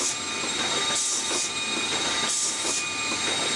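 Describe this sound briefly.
Mikron Multistar CX-24 rotary transfer machine running while machining connector sockets: a steady mechanical whir with faint whining tones.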